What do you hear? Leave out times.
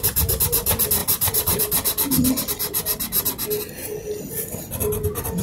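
Coloured pencil shading on paper.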